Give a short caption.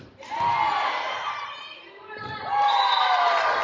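A volleyball rally.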